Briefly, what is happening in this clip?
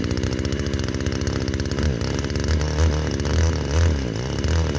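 Mitsubishi 21cc two-stroke brush cutter engine being pull-started.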